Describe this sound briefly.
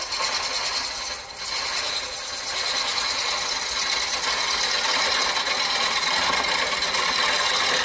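A gouge cutting the side of an off-centre Nargusta wood scoop blank spinning on a wood lathe: a loud, steady hiss of shavings coming off. The cut is interrupted because the sides are not yet round.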